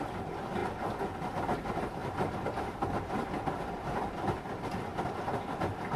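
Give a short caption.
Samsung WD136 front-load washer-dryer tumbling wet clothes in its wash cycle: water sloshing and fabric slapping in the turning drum over a steady hum.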